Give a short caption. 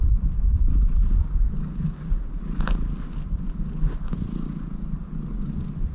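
Orange-and-white tabby cat purring steadily up close while being stroked, an even, repeating low purr.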